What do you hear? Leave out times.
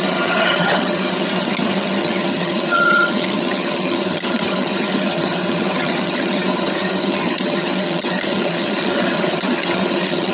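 Nokia 6820 keypad and navigation buttons clicking, about fifteen sharp, irregularly spaced clicks as the phone's menus are scrolled through, over a faint steady hum.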